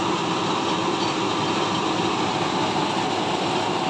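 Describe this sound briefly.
Belt-driven rice mill, powered by an electric motor, running steadily as it hulls and cleans rice, separating the chaff from the grain.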